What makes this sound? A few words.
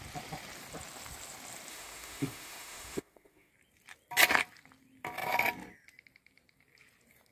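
cooking pot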